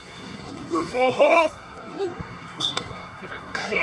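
Flag football players shouting during a play: several short, high-pitched calls, the loudest about a second in, with a single sharp click about three seconds in.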